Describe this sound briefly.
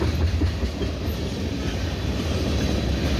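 Freight train cars rolling past.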